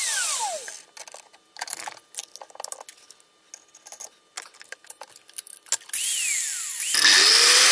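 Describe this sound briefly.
Hitachi angle grinder's electric motor running.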